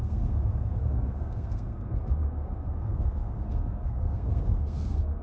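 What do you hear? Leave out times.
Cabin road noise of a Toyota Grand Highlander on the move.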